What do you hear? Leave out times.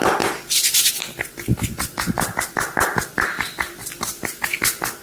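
Rapid rhythmic tapping massage on the shoulders with the palms pressed together in prayer position.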